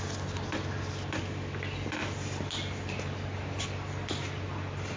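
A small dog chewing and mouthing a hard red bone-shaped chew toy on a tile floor: irregular sharp clicks and taps, about a dozen, with the loudest near the end.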